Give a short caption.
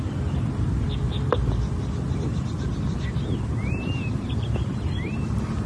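Birds chirping in short calls and rising sweeps over a steady low rumble.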